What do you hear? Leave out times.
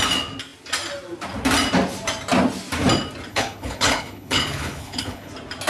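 Stainless-steel serving trays, metal spoons and china plates and bowls knocking and clinking on a steel counter as food is plated in a commercial kitchen: irregular sharp knocks, some with a short metallic ring.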